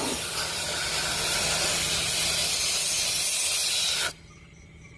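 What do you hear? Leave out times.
Sandblasting gun blasting grit onto a metal water pump housing to strip it down to bare metal.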